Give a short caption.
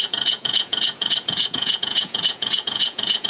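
Airless paint spray gun spraying.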